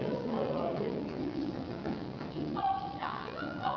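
Indistinct, overlapping voices of children and adults chattering in a hall, with a short held high vocal tone just before three seconds in.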